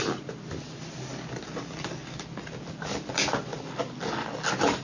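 A cardboard toy box being handled: faint rustling and scraping, with a sharp click about three and a half seconds in and another near the end.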